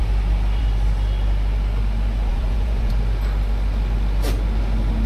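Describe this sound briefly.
Steady low engine hum.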